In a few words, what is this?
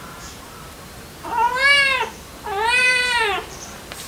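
cat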